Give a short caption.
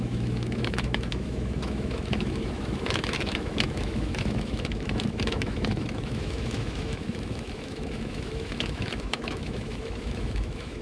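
Heard from inside a car driving on wet roads in rain: a steady low rumble of tyres and engine, with scattered ticks of rain striking the windshield.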